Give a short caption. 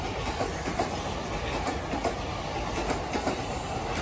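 JR East E231 series commuter electric train pulling out of the platform and running past.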